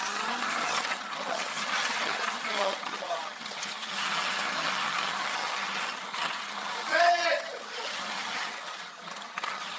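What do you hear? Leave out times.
Ice hockey play on an outdoor rink: skate blades scraping and carving the ice, with sticks clacking against the puck and ice. Players call out now and then.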